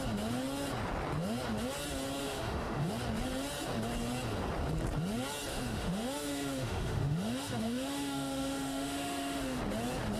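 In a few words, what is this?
snowmobile engine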